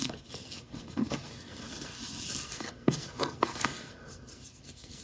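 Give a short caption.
A fabric ribbon being untied and slid off a cardboard gift box.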